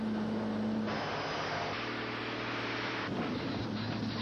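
Semi-truck engine running at speed, heard as a steady drone under road noise, its pitch shifting slightly a few times.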